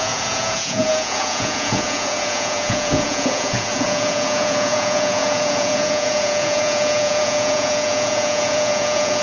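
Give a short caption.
YLW6263A wet/dry vacuum cleaner's brushed motor running with a steady whine.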